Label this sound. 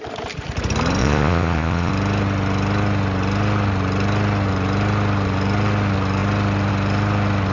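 lawn mower engine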